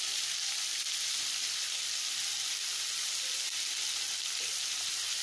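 Sliced onions frying in hot oil in a kadai, giving a steady, even sizzle.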